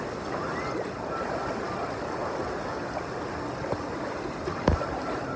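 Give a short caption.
Steady sloshing and splashing of water as several people wade through a lazy river's current.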